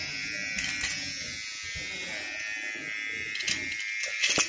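Electric hair trimmer buzzing steadily as it clips a baby's hair, with a few short clicks near the end.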